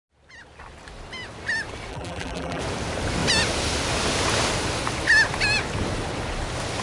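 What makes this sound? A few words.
gull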